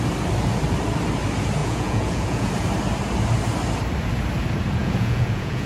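Steady wind rumbling on the microphone while walking outdoors, mixed with city street traffic noise.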